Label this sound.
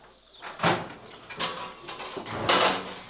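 knocks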